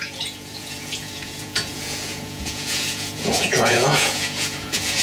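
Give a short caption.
Water splashing and dribbling as a metal axe head is rinsed and handled, with a few sharp knocks.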